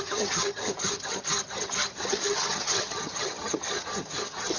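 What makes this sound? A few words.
hand saw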